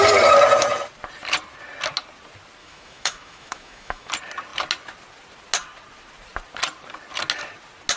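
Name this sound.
lathe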